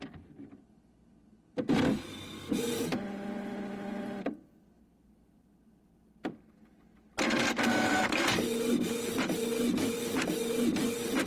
Sound effects > Objects / House appliances
Printing an 8 page Homework assignment on the Canon TS3720 printer. In all, 8 pieces of paper were printed. To get this sound, my printer expert friend placed two small microphones inside the printer facing away from each other. Please do not attempt this yourself. I had a technician assist me in getting these recordings. Thank you.